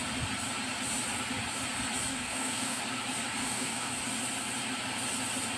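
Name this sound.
spray gun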